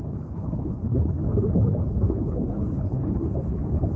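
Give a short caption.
Steady, muffled low rumble of a boat running across water, with a churning texture and nothing in the high range.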